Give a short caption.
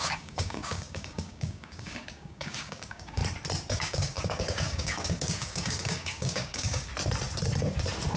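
A small long-haired dog vocalising in four loud outbursts.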